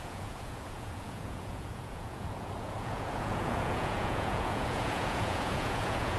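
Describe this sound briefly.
Ocean waves washing in and drawing back in slow swells.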